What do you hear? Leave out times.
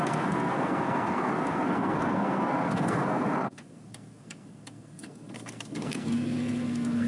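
1997 Ford Mustang GT's 4.6-litre two-valve V8 with Flowmaster Super 44 exhaust pulling hard, its note climbing in pitch and dropping back at each gear change.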